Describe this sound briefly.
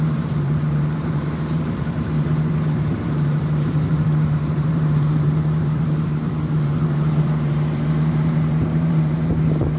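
A small boat's engine running at a steady speed, with water rushing and splashing around the hull.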